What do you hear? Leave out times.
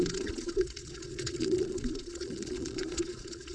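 Underwater sound picked up by a submerged action camera while snorkeling.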